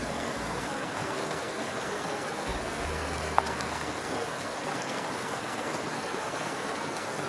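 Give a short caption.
Shallow mountain creek running over a rocky bed.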